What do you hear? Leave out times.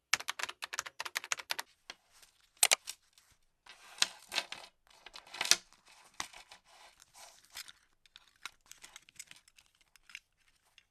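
Close-up handling noise of plastic wrapping and small merchandise items: crinkling and tearing with sharp clicks and taps. It comes in two busy stretches with a quieter spell in between.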